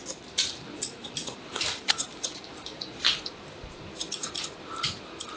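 Hairdressing scissors snipping through a section of wet hair held between the fingers: a run of short, crisp snips at an uneven pace.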